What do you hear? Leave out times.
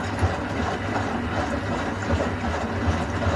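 Beko front-loading washing machine tumbling its load: water sloshing and splashing in the turning drum over a low, uneven rumble.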